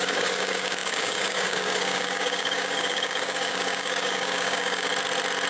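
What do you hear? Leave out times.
Sharp milling machine face-milling a steel clamp blank: steady spindle and motor running with the cutter grinding through the metal.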